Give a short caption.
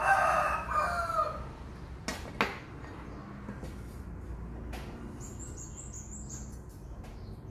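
Cleaver chopping shallots on a wooden chopping block: a run of about nine sharp knocks.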